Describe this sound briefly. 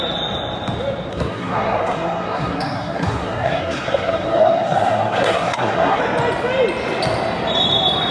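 Live basketball game in a large gym.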